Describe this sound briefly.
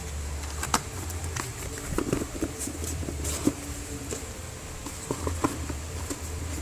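Light taps, clicks and rustles of cardboard and paperboard packaging being handled and fitted into a tablet box, scattered irregularly, over a low steady hum.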